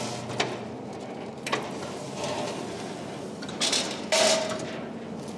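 Marunaka GT-Slider super surfacer running with a steady hum as a board feeds through on auto-return, with several sharp metallic clicks and knocks and one loud clank with a brief ring about four seconds in.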